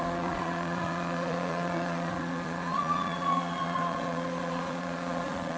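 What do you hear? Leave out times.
Enterprise amusement ride running as its wheel spins: a steady mechanical drone of several held tones from its drive.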